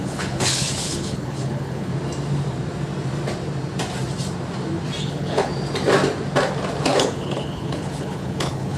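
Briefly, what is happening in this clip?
Kitchen utensils and containers being handled: scattered clicks and knocks, over a steady low hum.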